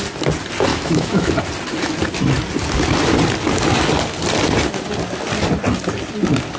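Gift-wrapping paper rustling and crinkling in irregular crackles as a present is cut open with scissors.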